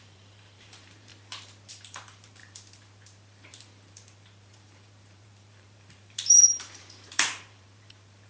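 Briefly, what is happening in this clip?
Scattered light clicks and taps of tableware and a condiment bottle being handled at a low dining table.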